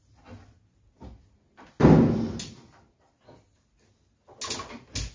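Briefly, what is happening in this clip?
A long wooden board being pushed up between wooden ceiling joists, knocking and scraping against them.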